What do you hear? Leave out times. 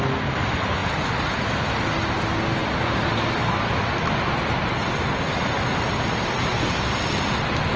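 Steady road traffic noise: an even rumble and hiss with no distinct events.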